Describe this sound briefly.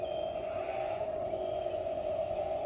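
Radio-controlled toy wheel loader driving, with a steady high whine running throughout and short beeps now and then.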